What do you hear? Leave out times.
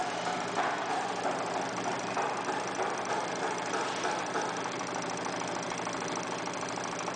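Yitai high-speed cord knitting machine running steadily.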